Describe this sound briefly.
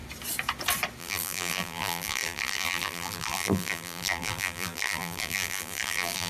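A toothbrush scrubbing the gunk out of a car's metal throttle body: quick, uneven, scratchy rubbing strokes with small clicks.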